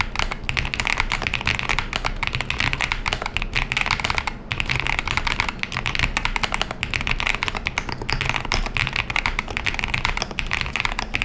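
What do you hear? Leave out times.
Fast, continuous typing on a gasket-mounted 40% mechanical keyboard (Epomaker TH40) fitted with Epomaker Wisteria switches: a dense run of key clicks.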